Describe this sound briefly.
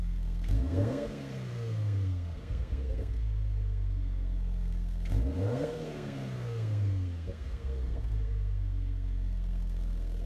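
Toyota 86's FA20 2.0-litre flat-four with a BLITZ Nur-Spec C-Ti exhaust, heard from inside the cabin, idling and being blipped in neutral.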